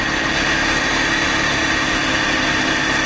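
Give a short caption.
ATV engine running steadily while riding along a gravel trail.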